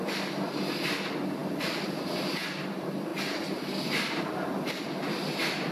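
Steady machinery drone with a low hum under it, and a hiss that swells and fades about three times every two seconds.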